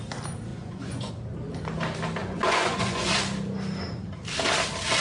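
Steel parts of a homemade car frame and its wheel-and-suspension assembly being handled: a sudden loud metallic clank about two and a half seconds in that rattles on briefly, then a second clatter near the end.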